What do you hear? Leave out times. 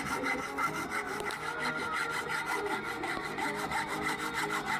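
Hand saw cutting through bone for a knife handle, a steady rasping of the blade stroking back and forth in the kerf.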